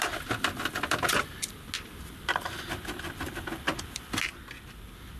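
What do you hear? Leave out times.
Screws and a screwdriver clicking against the sheet-steel case of a Harman Kardon HS500 home theater unit as the back-panel screws are taken out: irregular sharp metallic clicks and small knocks.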